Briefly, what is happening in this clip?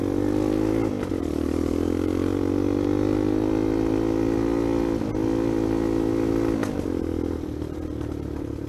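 Dirt bike engine under way.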